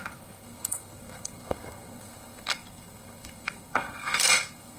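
Light clicks and ticks from small metal and plastic parts of an NVMe M.2 SSD enclosure being handled and fitted, with a brief, louder clatter about four seconds in.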